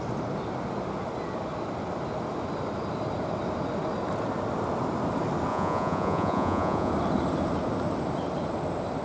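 Level crossing's classic electric warning bell ringing continuously while the crossing is active, over the growing rumble of an approaching train that gets louder from about halfway through.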